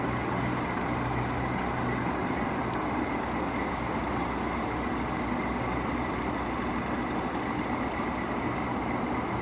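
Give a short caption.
A diesel locomotive running with a low steady hum that swells and eases as it hauls passenger cars across a high steel trestle, under a constant rushing noise.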